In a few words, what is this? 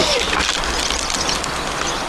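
dove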